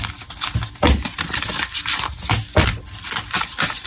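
A deck of oracle cards being shuffled by hand: a run of light card clicks broken by several sharp thumps, the loudest at the start, just after one second and near three seconds.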